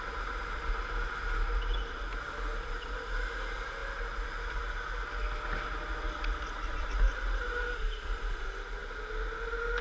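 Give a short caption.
Onboard sound of an electric indoor go-kart: the motor's whine rising and falling with speed over low rumble.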